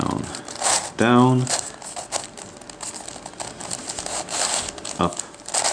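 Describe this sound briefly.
Plastic twisty puzzle (Crazy Radiolarian) being turned by hand: a running series of sharp clicks and rattles as its layers rotate and snap into place. About four drawn-out groans, each falling in pitch, stand out as the loudest sounds.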